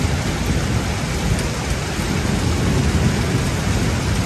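Steady rain with a low, continuous rumble of thunder underneath.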